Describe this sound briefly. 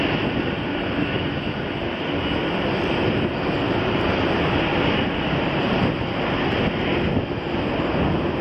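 Boeing 747-400F freighter taxiing on its four jet engines at low power: a steady whine over a rumble, growing louder as the jet draws near.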